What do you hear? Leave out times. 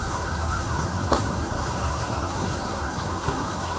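Tennis balls struck by rackets and bouncing on a hard court during a rally: four sharp pops at uneven gaps.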